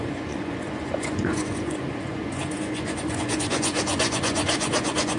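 Small metal file rubbed back and forth over a cut wire end at a necklace clasp, smoothing it so it won't scratch the neck. A few scattered scrapes at first, then quick repeated strokes, several a second, from about two and a half seconds in.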